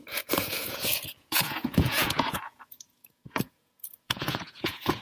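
Rustling and scraping handling noises with scattered clicks, and one sharp knock about two seconds in.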